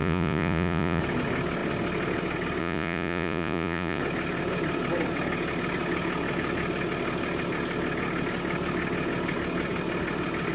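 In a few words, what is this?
car engine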